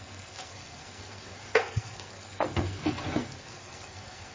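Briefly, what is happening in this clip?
Pork ribs in a soy-based sauce bubbling and sizzling steadily in a stainless steel pot. Now and then a utensil knocks and scrapes against the pot.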